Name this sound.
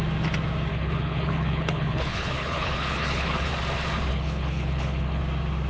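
boat engine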